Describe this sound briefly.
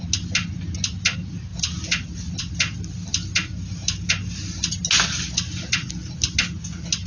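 A steady low vehicle rumble inside a bus.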